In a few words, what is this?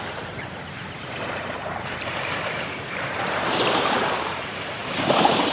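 waves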